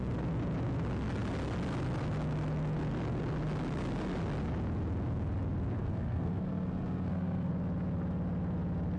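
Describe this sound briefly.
Motorcycle V-twin engines running at road speed inside a road tunnel, very loud, with heavy wind rush on the microphone.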